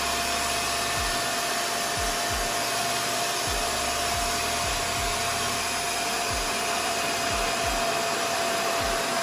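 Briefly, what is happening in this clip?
RevAir reverse hair dryer running steadily, drawing air and hair into its suction wand like a vacuum cleaner: an even whooshing rush with a steady whine.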